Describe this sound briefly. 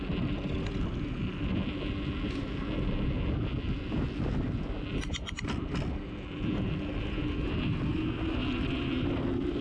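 Steady wind and rolling rumble from riding a bicycle.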